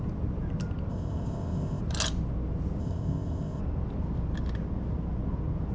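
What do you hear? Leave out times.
Glass and metal clinks from a glass mixing glass and cocktail strainer as a creamy cocktail is strained into a coupe.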